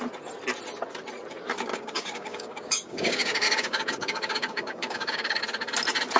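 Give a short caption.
Machete striking bamboo in a string of sharp knocks.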